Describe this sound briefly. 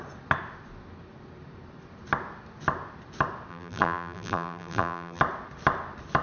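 Chef's knife dicing an onion on a wooden cutting board.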